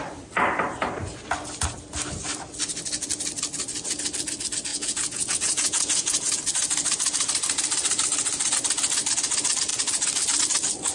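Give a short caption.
Brown sugar shaken from a spice shaker onto a venison roast and rubbed in by a gloved hand against the meat in a metal pan: a steady, fine scratchy rubbing.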